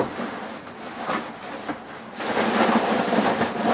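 Rustling and rummaging in a cardboard shipping box of packing material, with a few light knocks, as a hand searches for any bottle left in the box. The rustling gets louder and steadier about halfway through.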